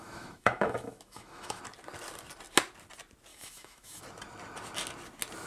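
Small SSD retail box being opened by hand: packaging scraping and rubbing, with sharp clicks and snaps at the start, a cluster about half a second in and one louder click about two and a half seconds in.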